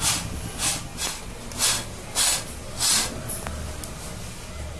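Soft, rhythmic swishing of a folded cotton cloth being pressed and dabbed over a roti on a hot non-stick tawa, about two strokes a second, over a faint low hum.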